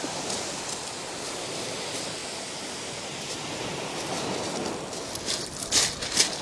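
Steady wash of sea surf breaking on a shingle beach, with a few short crunches near the end as feet step on the shingle.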